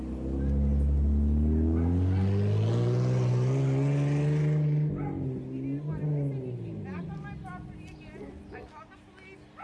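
A vehicle engine accelerating hard, its pitch climbing steadily for about five seconds, then dropping and fading away.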